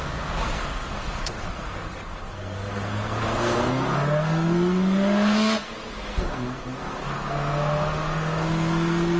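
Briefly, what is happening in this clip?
2008 Mitsubishi Lancer ES's 2.0-litre 4B11 four-cylinder engine breathing through an Injen cold-air intake, heard from inside the cabin under hard acceleration. The engine note climbs in pitch toward about 5,000 rpm and drops sharply at each gear change, several pulls in a row, some climbing slowly and some quickly.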